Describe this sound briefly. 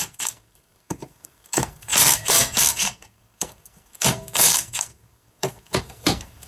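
Cordless impact driver hammering in about seven short bursts with pauses between them, loosening the cylinder head bolts of a 1970 Briggs & Stratton 2 hp engine one after another.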